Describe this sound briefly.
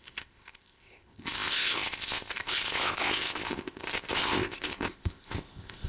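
Foil wrapper of a Magic: The Gathering Theros Beyond Death booster pack being torn open and crinkled by hand.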